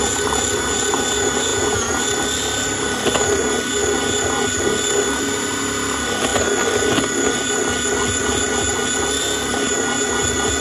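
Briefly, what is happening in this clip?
Electric hand mixer with twin beaters running steadily, whipping instant cake-cream powder with cold milk into whipped cream.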